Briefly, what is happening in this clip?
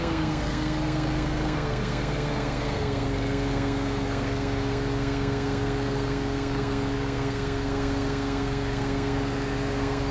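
Gasoline engine running a Penagos PP-600R grass chopper.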